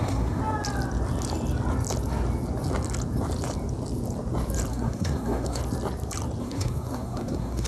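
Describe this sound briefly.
A person chewing a mouthful of rice and taro-stem curry eaten by hand: faint, close-up wet mouth clicks and smacks.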